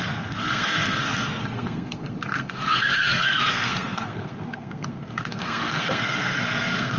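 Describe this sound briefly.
Handheld electric heat gun blowing steadily as it heat-shrinks clear plastic film onto a motorbike lamp lens.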